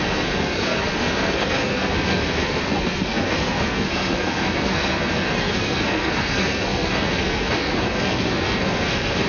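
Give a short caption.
Freight train of coal cars rolling past at speed: a steady, loud rumble and clatter of steel wheels on rail.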